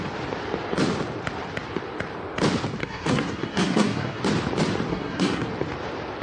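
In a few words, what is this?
firework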